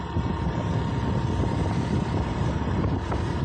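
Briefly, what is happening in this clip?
Wind buffeting the microphone over road and engine noise, recorded from a vehicle moving along a city road, with a thin steady whine through the first part.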